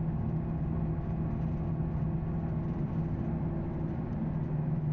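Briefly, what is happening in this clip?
Weichai WP6NG210E50 natural-gas engine of a Higer KLQ6935GC5 city bus running as the bus drives, a steady engine hum.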